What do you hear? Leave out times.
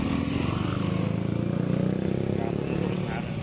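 Truck-mounted crane's diesel engine running steadily, mixed with road traffic noise.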